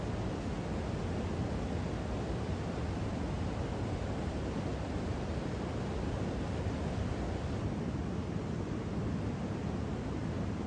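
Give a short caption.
Rushing water heard as several separate takes.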